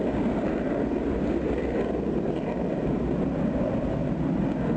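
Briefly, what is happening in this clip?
Panavia Tornado's twin RB199 jet engines.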